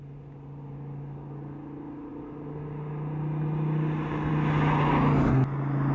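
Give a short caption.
Dodge SRT Viper's V10 engine running at speed as the car drives past, its steady note swelling and fading several times.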